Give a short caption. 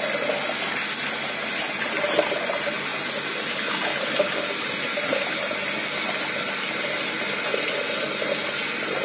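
Hot water running steadily from a kitchen tap onto a plate holding sliced vegetables in a plastic bag, splashing and spilling over the edge into the sink.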